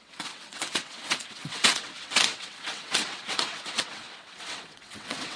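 Clear plastic wrapping crinkling and rustling in quick, irregular crackles as it is pulled off a vacuum-packed foam mattress.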